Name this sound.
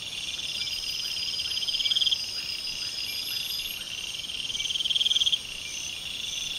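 crickets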